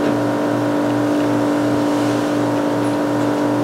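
A steady mechanical hum holding one pitch, with a faint low throb a little over twice a second.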